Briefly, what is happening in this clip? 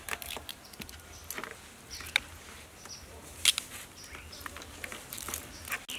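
Cooked blue crabs being broken apart by hand on a wooden board: shells and legs crack and snap in irregular crisp clicks, a few of them loud, over a low steady hum.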